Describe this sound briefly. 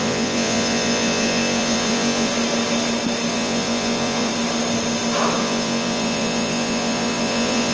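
Hardinge Bridgeport VMC650B vertical machining centre powered up and running steadily.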